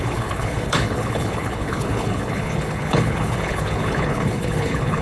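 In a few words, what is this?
simmering stew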